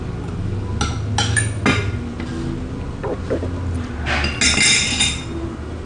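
Hard tableware being handled: a few sharp knocks about a second in, then a quick run of ringing clinks around five seconds in, like shells and dishes knocking on a plate and glass bowl.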